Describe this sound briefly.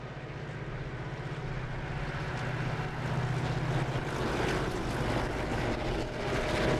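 Diesel locomotives hauling a loaded wheat train, approaching and passing close by.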